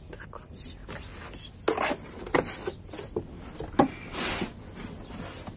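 Flour being handled in metal bowls: a few short, sharp knocks and clinks, the loudest about two and four seconds in, with a brief rustle of flour just after four seconds.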